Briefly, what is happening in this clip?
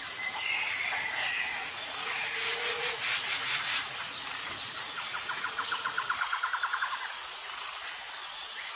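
Forest ambience.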